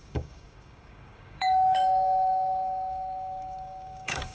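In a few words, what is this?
doorbell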